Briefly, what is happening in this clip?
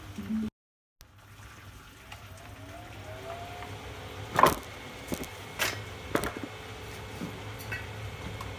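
Grease burning inside a Weber SmokeFire pellet grill: a steady sizzle with scattered sharp pops and crackles.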